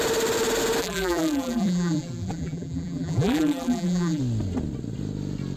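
Kawasaki ZX-10R's inline-four engine, through a Yoshimura Alpha carbon slip-on exhaust, held at high revs and then let fall. A quick throttle blip sends the revs up and down again about three seconds in, and it settles back toward idle. Loud throughout.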